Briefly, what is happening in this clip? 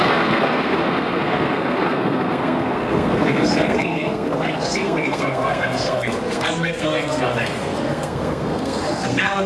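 BAE Hawk T1 jet trainers flying past in formation.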